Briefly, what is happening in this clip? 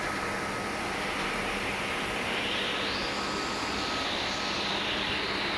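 Semi-automatic two-cavity PET bottle blowing machine running, with a steady hum, a faint steady whine and air noise.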